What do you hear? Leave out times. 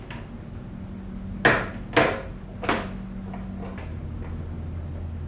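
Torque wrench clicking several times on the motorcycle's headlight mounting bolts as it reaches its set 15 ft-lb; single sharp metallic clicks.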